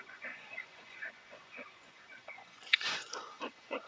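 A small terrier sniffing and snuffling faintly among the plants, with a short louder snuffle about three seconds in.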